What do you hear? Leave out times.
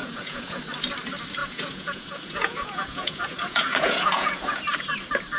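Chickens clucking, with a series of sharp metal clinks from a cooking pot and its lid being handled at a gas stove.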